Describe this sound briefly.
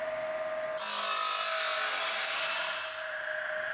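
Woodland Mills 12 V automatic bandsaw blade sharpener running, its motor humming at a steady pitch.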